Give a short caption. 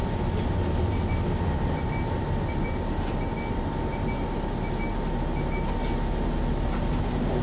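Running noise inside a Hino Blue Ribbon HT route bus (KC-HT2MMCA) under way.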